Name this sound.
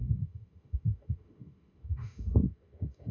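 wind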